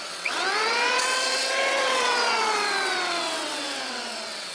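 Electric hand planer switched on. Its motor whines up to speed over about two seconds, then winds down with a slowly falling, fading whine.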